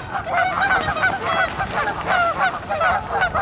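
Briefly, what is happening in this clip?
A flock of geese honking without a break, many loud calls overlapping, as the geese squabble and fight among themselves.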